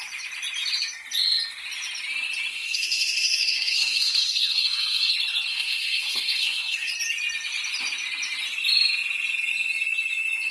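Several canaries singing at once: long rolling trills and rapid warbled phrases overlapping without a break.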